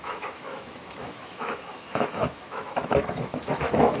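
Half-Rottweiler, half-Tibetan Mastiff dog playing with a blanket: short dog noises and the rustle of the blanket as he paws and tugs at it. They come in scattered bursts that grow louder in the second half.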